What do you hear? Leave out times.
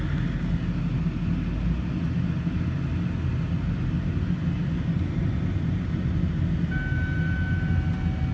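Steady low engine and road noise heard inside the cabin of a 2002 Ford Thunderbird as it drives at low speed, its 3.9-litre V8 at light load.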